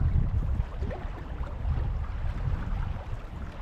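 River current rushing and lapping against a canoe hull close to the water-level microphone, with a low wind rumble on the microphone.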